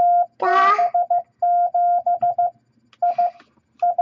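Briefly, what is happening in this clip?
MFJ-414 Classroom Morse Tutor sending random letters and numbers in Morse code at 15 words per minute: a steady mid-pitched beep keyed in short dots and longer dashes, in groups separated by short gaps.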